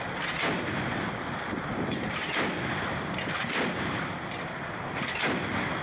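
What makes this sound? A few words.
deck gun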